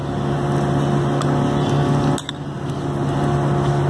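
Steady electrical hum, with a few light clicks: one at the start, one about one and a half seconds in and a sharper one near the middle.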